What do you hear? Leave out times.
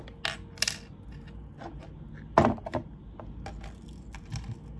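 Handling of a small cardboard jewelry box and its lid on a desk: a few sharp knocks and clicks.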